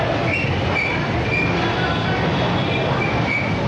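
Escalator running, a steady low mechanical rumble without a break.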